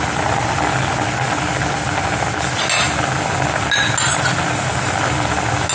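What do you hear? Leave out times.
Fish curry simmering in a wok on a gas stove, a steady low bubbling hiss, with several sharp clinks and clicks scattered through it.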